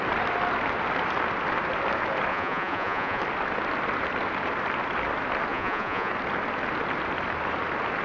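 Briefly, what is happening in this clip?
A large concert-hall audience applauding, steady and dense throughout. The orchestra's last chord dies away in the first moment.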